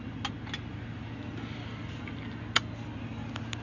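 A few short sharp clicks as a Harman Kardon AVR70 AV receiver is switched on at its front-panel power button, the loudest about three seconds in, over a steady low hum.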